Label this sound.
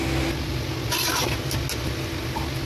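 serving spoon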